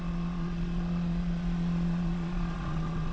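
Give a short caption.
Segway Villain side-by-side's engine running under way off-road.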